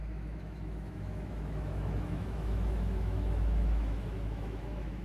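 Low engine rumble and road noise of a motor vehicle, building to a peak about three and a half seconds in and then easing off.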